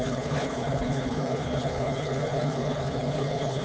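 Diesel-fired home heating boiler running after start-up, its burner giving a steady, even hum.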